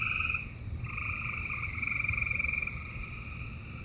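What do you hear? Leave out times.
A chorus of frogs calling.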